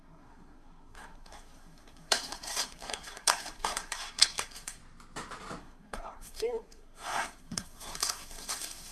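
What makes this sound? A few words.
plastic wrap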